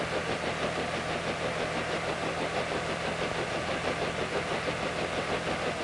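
A small piston-engined helicopter running steadily on the ground, its engine and turning rotor making a constant mechanical drone over a steady low hum.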